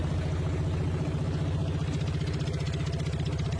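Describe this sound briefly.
Fishing boat's engine running steadily as the boat moves through the water, loud and even.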